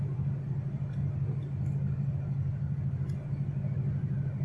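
Milk sweetened with date-palm jaggery at a rolling boil in a pan, a steady low rumble with faint bubbling over it; two faint clicks about two and three seconds in.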